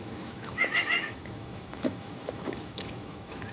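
A small dog playing with a plush toy on carpet: a brief high, wavering squeak of a few quick notes about half a second in, with scattered soft knocks and rustles as the dog paws and mouths the toy.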